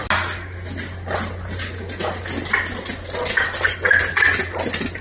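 A young peachick on tiled stairs: light, scattered clicks of its feet on the hard tiles, with a few faint short peeps in the middle.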